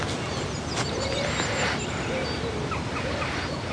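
Small birds chirping and singing faintly over quiet outdoor background noise, with a soft rustle or two.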